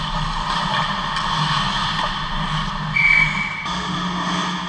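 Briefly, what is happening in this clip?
Ice hockey play heard from a camera mounted on the net.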